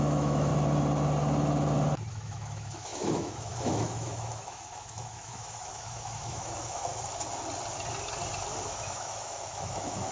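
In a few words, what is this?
toy dump truck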